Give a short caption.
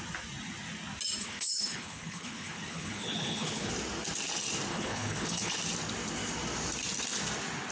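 A steel ladle clinking against the rim of a steel pot, a handful of sharp knocks, over the steady bubbling of water at a rolling boil.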